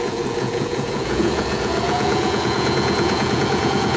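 Janome My Style 20 sewing machine running steadily, its needle stitching a zigzag (length 2, width 2) through fabric.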